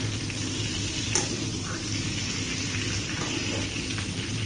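Chunks of pork belly sizzling steadily in a hot pan as their fat renders out, with a sharp click about one and a half seconds in.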